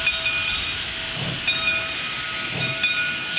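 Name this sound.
steam locomotive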